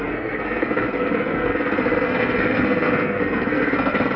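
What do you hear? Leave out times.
A train of hauled NS Sprinter (SGM) electric trainsets and Strukton locomotives rolling past with a steady, loud running noise.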